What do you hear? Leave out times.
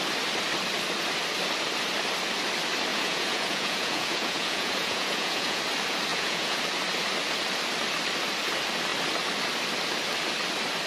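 Steady rush of heavy tropical rain on rainforest foliage together with a swollen, flooding creek running.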